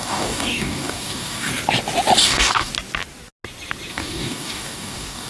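Phone microphone handling noise: rubbing, then a quick run of sharp knocks, the loudest part, about one and a half to three seconds in. The sound drops out to dead silence for a moment where the recording cuts. Faint high gliding calls come near the start.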